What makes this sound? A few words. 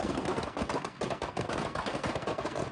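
firecrackers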